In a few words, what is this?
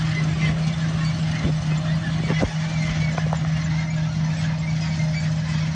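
tractor engine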